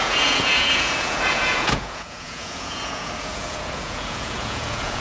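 A car door slams shut once, about two seconds in, over steady street traffic noise.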